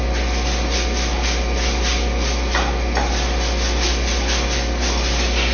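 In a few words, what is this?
painting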